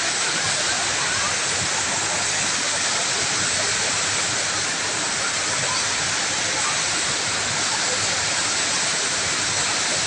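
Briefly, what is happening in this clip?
Steady rush of a large indoor waterfall, even and unbroken, with people's voices faintly beneath it.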